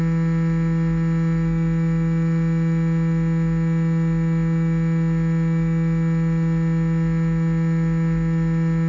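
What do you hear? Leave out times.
A radio-controlled model plane's motor and propeller run at a steady pitch, heard from a camera on the airframe.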